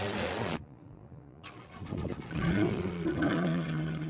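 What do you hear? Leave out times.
A car engine running steadily cuts off abruptly.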